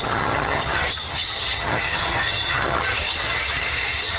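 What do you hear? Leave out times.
Autorack freight train rolling past at close range: steady rumble and clatter of steel wheels on rail, with thin high wheel squeals now and then.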